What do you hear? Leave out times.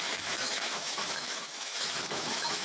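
Broccoli and sliced onion sizzling in hot oil in a wok over high heat, stirred with a ladle that scrapes and clinks against the wok.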